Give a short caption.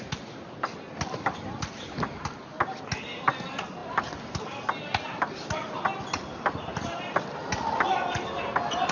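A long table tennis rally.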